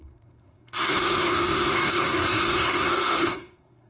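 Handheld electric pencil sharpener's motor running loud and steady with a constant whine while grinding a pencil, starting about a second in and cutting off abruptly after about two and a half seconds.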